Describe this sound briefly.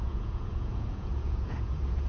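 2010 Honda Pilot's V6 engine idling steadily, a low hum heard from inside the cabin.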